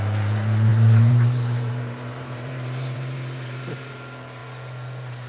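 Cummins diesel engine of a Dodge Ram pickup pulling hard as the truck accelerates through deep snow. The engine rises a little in pitch and is loudest about a second in, then fades steadily as the truck moves away.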